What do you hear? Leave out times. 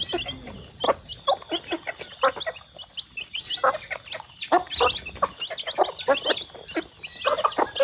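Flock of chickens, roosters, hens and chicks, calling in many short bursts over a steady high-pitched drone.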